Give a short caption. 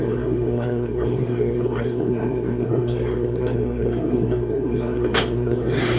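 Close-up eating sounds of a person biting and chewing a piece of mutton curry: soft, wet mouth clicks and smacks.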